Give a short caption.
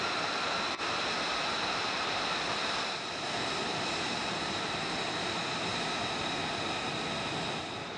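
F-35 fighter's single Pratt & Whitney F135 turbofan running with a steady high whine as the jet taxis.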